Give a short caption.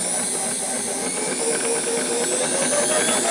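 Servo 140 milling-machine power feed's motor and gearing running in reverse, with a whine that starts at once.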